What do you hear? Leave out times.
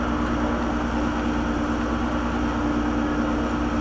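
Case backhoe's diesel engine running steadily under working throttle, its pitch shifting slightly up and down a few times as the hydraulics take load while it digs and swings to dump soil into a truck.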